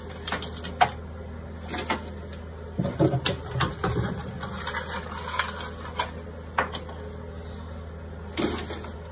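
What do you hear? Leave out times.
Scraping and clattering as rusted iron plate, corroded as thin as paper, is scraped and picked off a fibreglass engine bed. The scrapes, knocks and flakes come in irregular bursts, over a steady low hum.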